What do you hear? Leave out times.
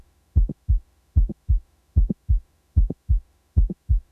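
Heart sounds in a regular rhythm.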